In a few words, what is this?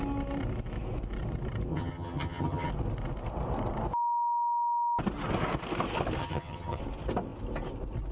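car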